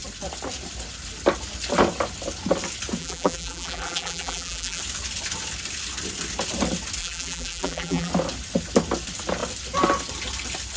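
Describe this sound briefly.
A few short chicken clucks over a steady hiss, with scattered clicks and knocks.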